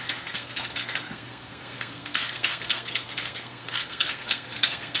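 Rapid, soft crackling and clicking handling noises in short runs as hands work through hair close to the microphone, over a faint steady low hum.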